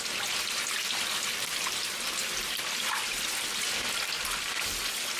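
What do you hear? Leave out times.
Tomato paste frying in a large pot of hot oil.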